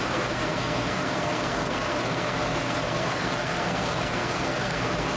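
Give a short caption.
Steady, even hiss of background noise with no distinct sounds in it.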